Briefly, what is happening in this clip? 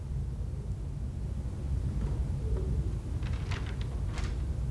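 Steady low room rumble.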